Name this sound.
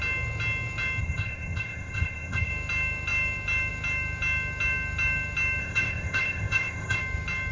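crossing bell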